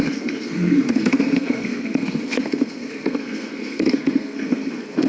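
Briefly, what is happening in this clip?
Computer keyboard typing: irregular keystroke clicks, some in quick runs with short pauses between, over a faint steady room hum.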